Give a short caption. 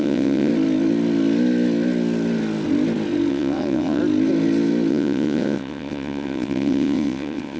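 Dirt bike engine running at low speed on a rough trail, its pitch rising and falling as the throttle is worked.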